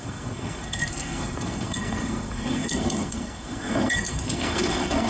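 Metal spoon clinking against a glass bowl as chopped vegetables are stirred, in scattered light taps, the sharpest about four seconds in.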